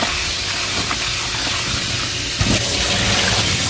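Kitchen tap running into a stainless-steel sink, the stream splashing over okra being rubbed clean in a bowl and over a tray rinsed under it. A knock about two and a half seconds in, after which the water sounds heavier.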